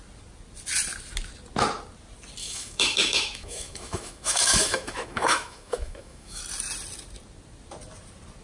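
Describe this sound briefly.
Small plastic containers being handled and tipped out, with glitter, sequins and small plastic pearls spilling into a glass tray: irregular rustles, rattles and sharp clicks with short pauses between.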